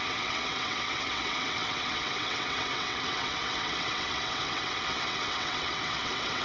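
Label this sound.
metal lathe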